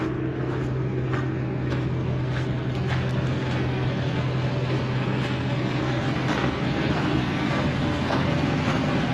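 GMC box truck's engine idling steadily, while footsteps crunch on gravel about every half second to second.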